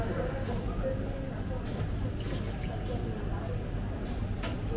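Commercial espresso machine running as a shot of espresso drips and pours into a cup, with a steady low hum from the machine. A few light clicks come near the end.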